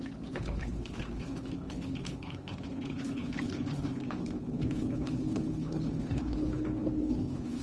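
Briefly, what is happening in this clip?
Soft rustling and scattered light taps and clicks of gloved hands wiping a small guitar practice amplifier with a cloth and handling a plastic spray bottle.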